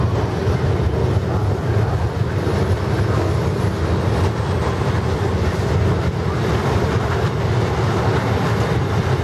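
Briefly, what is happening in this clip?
Long freight train of DB Cargo covered wagons rolling steadily past close by: a continuous loud rumble of steel wheels on the rails.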